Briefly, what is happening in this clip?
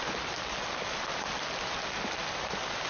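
Steady rain falling: an even hiss of many drops, with scattered sharper drop hits standing out now and then.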